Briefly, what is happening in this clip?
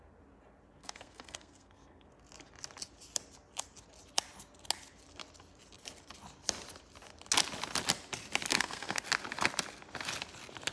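Plastic snack packet of dried smelt treats crinkling and crackling as hands work it open.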